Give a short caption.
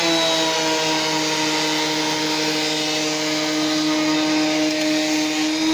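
DeWalt benchtop thickness planer running steadily while planing tulipwood strips down to thickness, a loud motor-and-cutterhead hum over a hiss of cutting.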